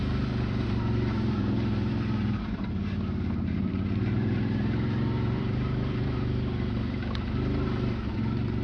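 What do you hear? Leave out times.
Can-Am quad's engine running steadily as it is ridden over rough ground, with a few brief dips in engine pitch.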